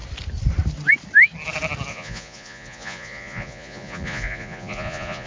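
Zwartbles ewes bleating, one close by at the start and others further off later, with two short, sharp rising whistles about a second in. The whistles are the loudest sounds: a shepherd whistling the ewes in.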